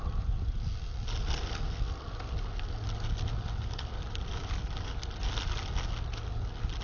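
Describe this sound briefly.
Wind buffeting the microphone over the tyre noise of a Trek 5500 carbon road bike riding along a paved trail, a steady low rumble with occasional small clicks.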